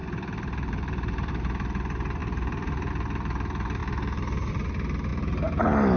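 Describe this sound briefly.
Swaraj 963 FE tractor's three-cylinder diesel engine running steadily with its silencer broken.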